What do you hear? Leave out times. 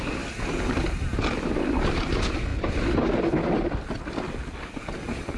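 Propain Spindrift enduro mountain bike ridden fast down a dirt forest trail: a steady rolling noise of tyres over dirt and roots, broken by many quick knocks and rattles as the bike hits the rough ground.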